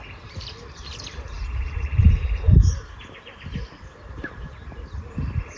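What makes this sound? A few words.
bird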